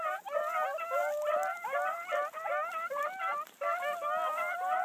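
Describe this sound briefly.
A pack of hounds in full cry, many dogs baying and bawling at once in an unbroken, overlapping chorus.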